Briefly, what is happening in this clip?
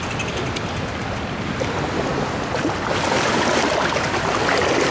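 Water splashing and sloshing as dogs wade and swim through shallow water, over a steady wash of water along the shore.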